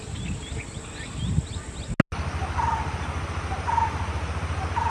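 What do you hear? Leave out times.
Outdoor field ambience.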